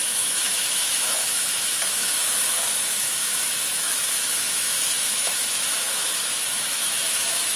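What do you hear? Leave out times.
Cherry tomatoes, onions and spices sizzling steadily in a frying pan as a plastic spatula stirs them, with a few faint scrapes of the spatula on the pan.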